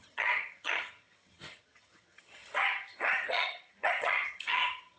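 Small dog barking in play: two short, high yaps, then after a pause a quicker run of about seven more.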